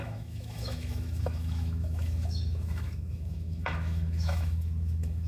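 A steady low hum with scattered sharp clicks and taps. The loudest taps come just after the start and about three and a half seconds in.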